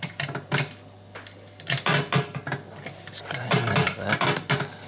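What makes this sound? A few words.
lock pick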